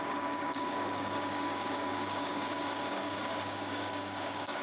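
Induction cooktop running: a steady fan hum with a thin, high whine, and a few faint clicks.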